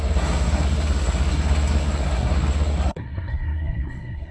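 JFK AirTrain car running: a loud, steady low rumble with a thin high whine. About three seconds in it cuts off abruptly, and a quieter rumble with a steady high tone follows.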